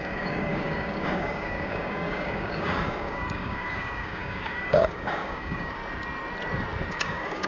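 Electric mountain bike being ridden on a paved lane: wind and tyre noise with a steady high whine. One short loud sound comes about five seconds in.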